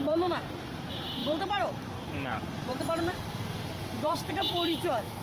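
Voices talking in short spells over a steady low rumble of road traffic.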